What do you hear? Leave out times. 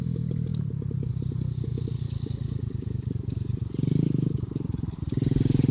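Small off-road vehicle engine running.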